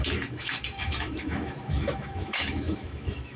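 Scattered light clicks and knocks at irregular intervals, with one sharper, louder knock about two and a half seconds in.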